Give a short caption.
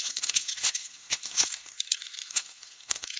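Phillips screws being undone from the bottom and side of a metal instrument case with a screwdriver, amid handling noise: irregular scraping and sharp clicks as the case is tipped and screws come out.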